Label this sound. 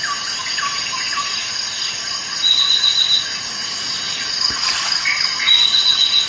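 insect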